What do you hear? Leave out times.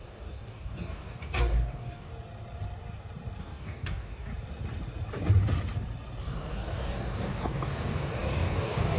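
Volvo side-loader garbage truck's diesel engine running while its automated arm grabs a wheelie bin, lifts and tips it into the hopper, with several loud clunks of the bin and arm.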